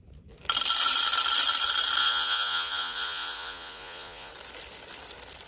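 Whole roasted coffee beans poured into the clear plastic hopper of a Shardor burr grinder: a dense rattle of beans hitting plastic and each other that starts suddenly about half a second in and thins gradually as the hopper fills.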